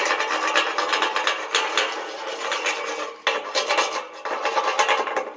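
Welder's chipping hammer scraping and chipping slag off spot welds on galvanized steel C-channel: a rapid grating rasp of steel on steel with many small knocks. It breaks off briefly about three seconds in.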